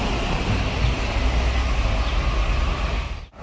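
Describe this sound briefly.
Double-decker buses passing on a road, with steady engine rumble and tyre noise.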